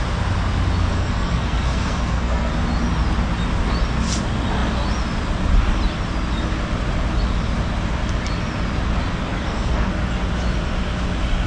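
Street traffic: a vehicle engine running steadily with a low, even rumble.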